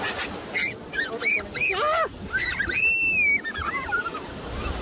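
Children squealing and shrieking in a string of short high calls, the loudest a long high shriek about three seconds in, over the steady wash of ocean surf.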